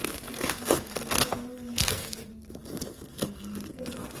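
Crumpled white stuffing paper crinkling and rustling in irregular bursts as it is pulled out of a small handbag.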